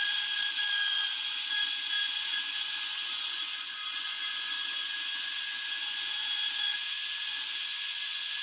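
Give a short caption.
Homemade CNC router carving a wooden board: the spindle motor runs with a steady high whine while the bit cuts the wood with a continuous hiss.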